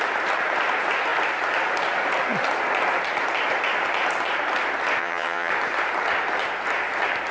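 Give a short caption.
A large audience applauding steadily, a long ovation of many hands clapping without a break.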